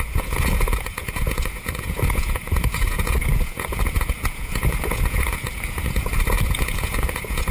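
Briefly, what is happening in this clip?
Downhill mountain bike running fast over a loose gravel track: tyres crunching over stones, with a constant clatter of knocks and rattles from the bike and a low rumble of wind on the microphone.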